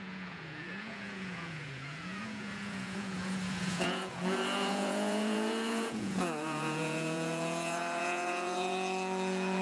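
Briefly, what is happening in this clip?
Peugeot 106 rally car engine at full throttle, revving up through the gears with a quick drop in pitch at each upshift.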